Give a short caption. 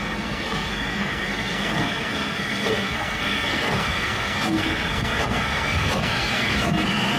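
LMS Jubilee class three-cylinder 4-6-0 steam locomotive pulling away slowly with a steady hiss of steam.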